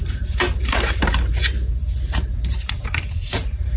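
Tarot cards being handled and shuffled in the hand, with a few light card clicks about a second in. Near the end a single sharp slap comes as a card is laid down on a stone tabletop.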